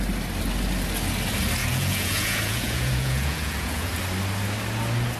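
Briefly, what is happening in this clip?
Road traffic on a wet, slushy street.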